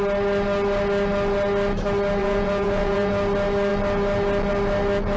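Truck horn held in one long, steady blast, a deep tone with many overtones, after a brief higher-pitched start. It is the warning of a runaway truck whose brakes have failed.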